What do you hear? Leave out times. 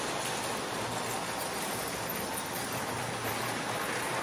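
Toy model trains running on three-rail tinplate track: a steady rumble of wheels on the rails, with a low steady hum underneath.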